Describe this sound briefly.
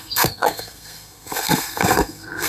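Steel spade digging a planting hole in sandy, stony soil.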